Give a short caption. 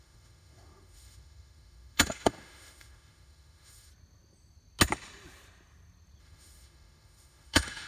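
Ten-pound sledgehammer striking the head of a diamond splitting maul, steel on steel, driving it into a large firewood round.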